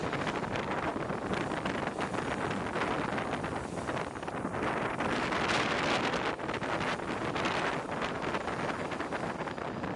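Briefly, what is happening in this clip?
Steady rush of wind buffeting the microphone at the open window of a moving diesel train, mixed with the train's running noise.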